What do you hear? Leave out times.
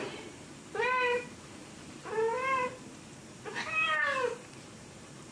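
Calico female cat in heat mate-calling.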